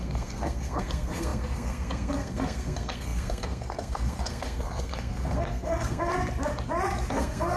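Newborn Great Bernese puppies (Great Pyrenees × Bernese Mountain Dog), 11 days old, whimpering in a quick series of short high squeaks that start about five and a half seconds in. Before that, soft clicks and smacks run throughout.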